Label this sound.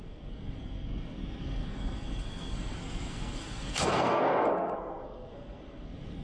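pistol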